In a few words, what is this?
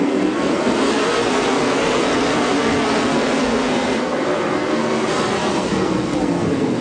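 sprint car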